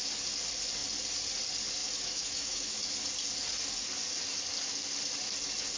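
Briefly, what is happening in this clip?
Kitchen faucet running steadily into a stainless steel sink.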